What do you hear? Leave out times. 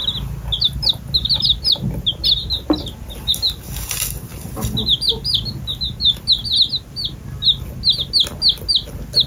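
Baby chicks peeping.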